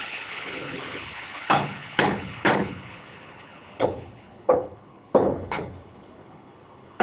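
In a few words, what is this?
electric planer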